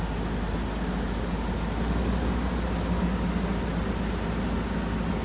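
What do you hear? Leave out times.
Boom truck crane's diesel engine running steadily, driving the crane's hydraulics as it swings a suspended load.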